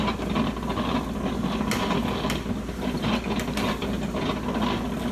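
A coffee maker brewing, a low steady hum, under scattered light clicks and rustles of a phone being handled close to hair.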